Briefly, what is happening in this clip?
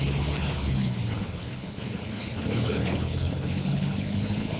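An engine running, its low pitch shifting up and down.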